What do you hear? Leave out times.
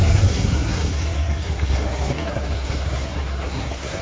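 A passenger train hauled by a P32AC-DM diesel locomotive passes at speed.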